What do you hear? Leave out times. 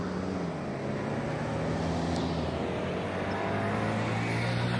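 Road traffic.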